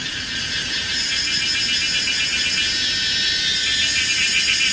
水上巷, 桃米里 Puli Township - Cicadas cry
Cicadas cry
Zoom H2n MS+XY
Nantou County, Puli Township, 水上巷, 10 June